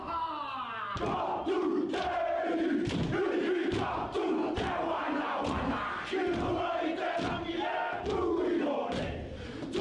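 A group of men performing a Māori haka: loud shouted chanting in unison, punctuated by sharp rhythmic beats about twice a second.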